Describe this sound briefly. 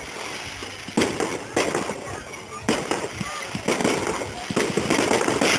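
Fireworks display.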